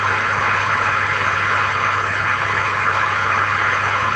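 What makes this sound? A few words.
audience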